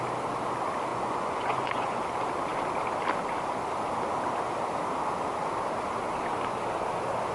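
Steady rush of a fast-flowing river current. A few short splashes come about one and a half seconds in and again a little later, as a landing net is worked through the water around a hooked trout.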